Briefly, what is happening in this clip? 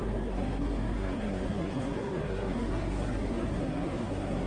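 Ferry's engines running, a steady low drone with a constant hum in it.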